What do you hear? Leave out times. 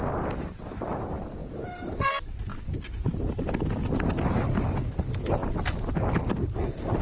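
Mountain bike descending a muddy forest trail, heard from a helmet camera: wind buffeting the microphone over tyre noise on dirt, with frequent rattles, clicks and knocks from the bike over roots and bumps.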